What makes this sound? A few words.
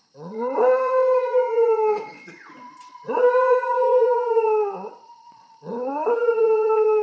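dog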